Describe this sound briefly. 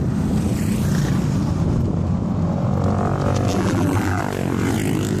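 Close, heavy road traffic: engines running and tyres on the road, with vehicles passing one after another.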